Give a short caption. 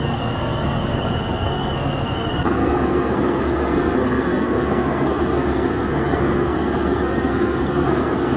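Combine harvester running while it unloads grain through its auger spout into a grain trailer.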